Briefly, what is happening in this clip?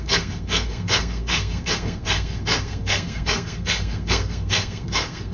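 A man doing a pranayama breathing exercise.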